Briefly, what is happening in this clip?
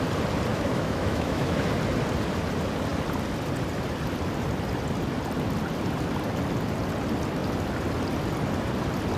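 Shallow stream of water running over beach sand toward the sea, breaking into small standing waves: a steady rushing, babbling flow.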